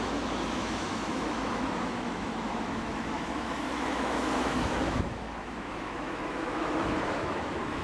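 Steady road-traffic noise of vehicles passing, easing off a little after halfway through.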